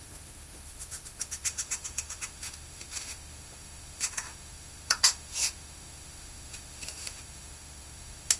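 A thin metal tool scraping and crumbling pressed eyeshadow out of its plastic compact: a run of small scratchy crackles, a few louder scrapes around the middle, then a quick series of four or five sharp clicks near the end.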